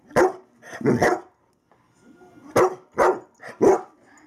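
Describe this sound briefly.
Bernese Mountain Dog barking excitedly, about nine loud barks in short, uneven bursts.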